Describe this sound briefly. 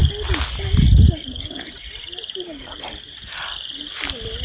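A steady, high-pitched chorus of frogs calling.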